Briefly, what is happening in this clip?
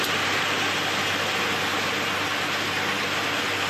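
Corn stalk silage baler running loud and steady.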